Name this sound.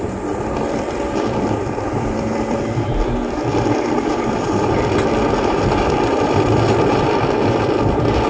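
camping stove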